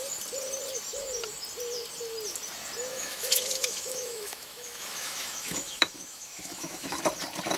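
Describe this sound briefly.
Granite pestle grinding and pounding a spice paste in a granite mortar.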